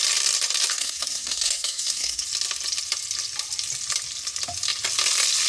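Chopped onion, garlic and curry leaves frying in hot oil with popped mustard seeds in a cast iron pan: a loud, steady sizzle as the pan is stirred, swelling again near the end, with a few sharp knocks against the pan.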